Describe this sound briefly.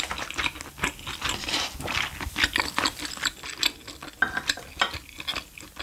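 Close-miked eating sounds from drinking leftover cup-ramyeon broth straight from the bowl.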